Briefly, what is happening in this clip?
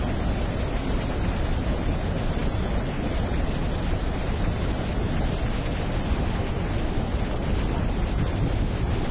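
Large waterfall in full flood: a steady, loud rush of muddy water plunging over a wide cliff.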